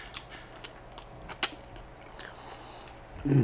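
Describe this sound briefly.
Close-up eating sounds: a metal fork clicking and scraping on a griddle pan while spicy ramen noodles are slurped and chewed, with wet mouth clicks in irregular bursts.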